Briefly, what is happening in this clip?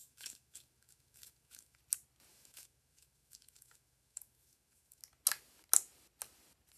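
Plastic piping bags crinkling as glossy slime is squeezed out of them.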